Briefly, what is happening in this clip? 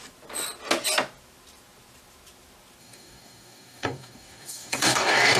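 Plastic clicks and knocks as the ribbon cartridge is pulled out of an HID Fargo DTC4250e ID card printer and the blank cards are taken from its input hopper.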